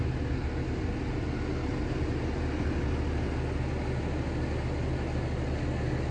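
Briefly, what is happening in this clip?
Mobile crane's diesel engine running steadily.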